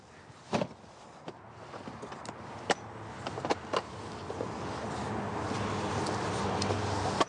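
Scattered clicks and knocks of a doll being handled into a rotating convertible car seat, over a rushing noise with a low hum that grows steadily louder for several seconds and cuts off sharply near the end.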